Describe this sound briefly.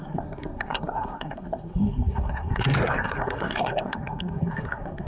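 Underwater bubbling from divers' exhaled air rushing past the camera.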